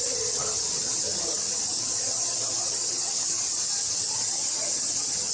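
A steady chorus of cicadas, a continuous high-pitched buzz that never lets up, with faint distant human voices beneath it.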